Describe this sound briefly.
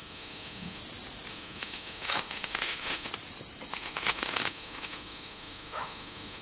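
Crickets trilling steadily in a high, slightly pulsing tone, with scattered knocks and scrapes of a spoon and utensils against a frying pan.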